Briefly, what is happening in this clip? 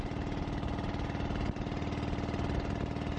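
Engine of a motorized outrigger boat (bangka) running steadily at cruising speed, with water rushing past the hull.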